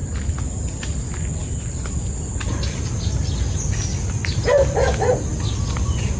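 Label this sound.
chicken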